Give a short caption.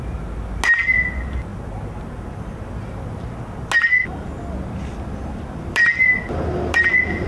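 Metal baseball bat hitting balls in batting practice.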